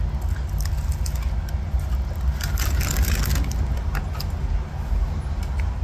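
Steady low rumble and hum of outdoor street background, with a brief cluster of crackling clicks about two and a half seconds in.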